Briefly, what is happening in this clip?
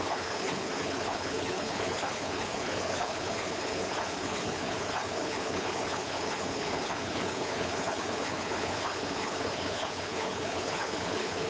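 Envelope-making machine, Model 820, running steadily while it produces envelopes: a loud, continuous, even mechanical noise that does not change.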